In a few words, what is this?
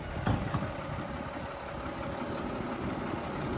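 garbage truck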